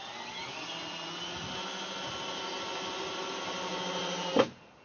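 Cordless drill driving a screw into a wooden rafter: the motor winds up, runs steadily for about four and a half seconds, then stops with a sharp click near the end.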